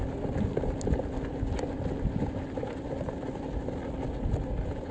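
Steady low outdoor rumble with a faint hum and a few scattered faint clicks; no clear voices stand out.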